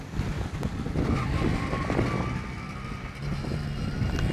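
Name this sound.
motorcycle engine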